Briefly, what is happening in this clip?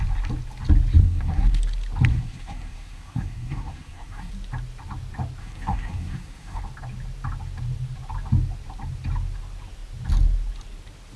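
Water lapping and slapping against a bass boat's hull under a constant low rumble, with scattered small clicks and knocks from the deck and fishing gear.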